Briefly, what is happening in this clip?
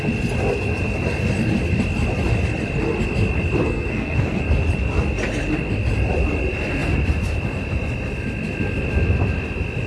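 Freight train of container wagons rolling past close by: a steady, dense rumble of wheels on rail, with a steady high-pitched whine held over it.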